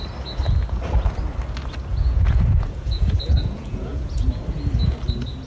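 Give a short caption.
Footsteps crunching on a gravel path, uneven and irregular, over a low outdoor rumble. A few short, faint bird chirps come now and then.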